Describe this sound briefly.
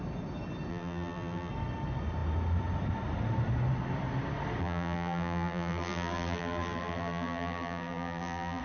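Ottawa Confederation Line light-rail train (Alstom Citadis Spirit) pulling out of the station.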